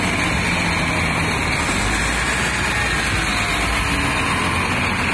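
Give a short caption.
Diesel engines of wheel loaders running steadily, rising and falling in pitch as they push and scoop sand.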